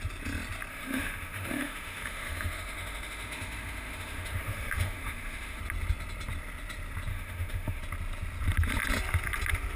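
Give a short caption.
Enduro dirt bike engine heard from the rider's helmet camera, revving up and down over and over as the throttle is worked on rough ground.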